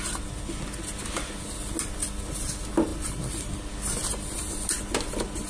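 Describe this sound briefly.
Handling noise as hands fit a plastic push-button switch block and its wires back into a range hood's metal housing: scattered light clicks, knocks and rubbing over a faint steady hum.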